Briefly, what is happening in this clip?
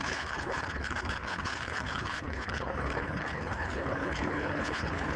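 Classic Mini's A-series four-cylinder engine running hard under racing, heard from inside the stripped-out cabin.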